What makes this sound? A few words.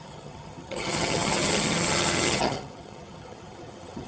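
sewing machine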